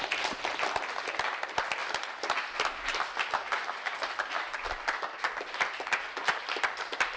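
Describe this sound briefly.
A brief laugh.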